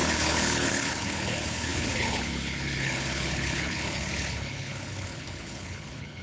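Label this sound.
vehicle engine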